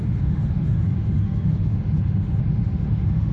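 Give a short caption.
Boeing 777 jet engines spooling up for takeoff, heard from inside the passenger cabin.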